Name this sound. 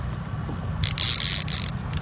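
boat motor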